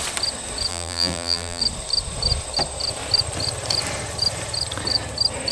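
A cricket chirping evenly, about three short high chirps a second, over a thin steady high insect whine, with a couple of faint clicks from the dry grass.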